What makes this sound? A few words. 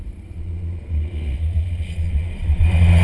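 truck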